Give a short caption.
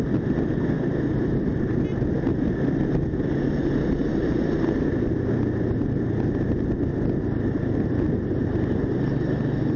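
Mash Cafe 400 single-cylinder motorcycle engine running steadily while cruising, heard from the rider's seat over road and wind noise.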